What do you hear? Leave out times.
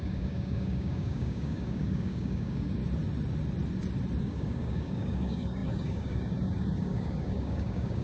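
Jet airliner's engines at taxi power heard from inside the cabin: a steady low rumble with a faint steady hum, unchanging as the plane taxis.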